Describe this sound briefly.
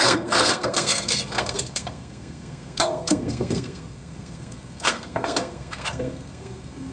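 Milwaukee M18 cordless drill running in short, irregular bursts, backing out the fasteners that hold the ballast components in a metal light-fixture housing, with knocks from the metal parts being handled.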